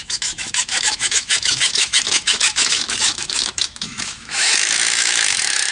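A hand-held pipe cutter worked through white PVC electrical conduit in a quick run of short clicking strokes. About four and a half seconds in, a Makita hammer drill starts suddenly and runs steadily, drilling into the brick pillar.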